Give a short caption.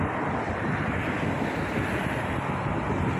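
MRT train passing on an elevated viaduct overhead.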